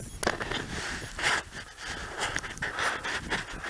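Close handling noise from a body-worn camera: clothing and fabric rustling and scuffing against it, with one sharp click about half a second in.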